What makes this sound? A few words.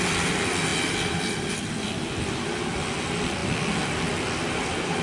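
scooter engine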